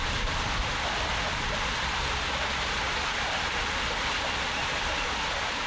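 Small stream trickling and flowing over granite rocks: a steady, faint hiss of running water, with a couple of soft brief bumps in the first second.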